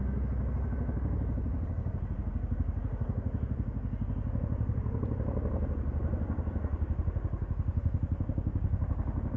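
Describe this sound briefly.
Boeing CH-47 Chinook tandem-rotor helicopter in flight.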